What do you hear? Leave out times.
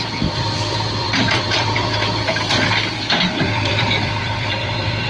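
JCB backhoe loader's diesel engine running steadily under load as its backhoe arm pushes against a palm tree trunk, with scattered sharp knocks and cracks throughout.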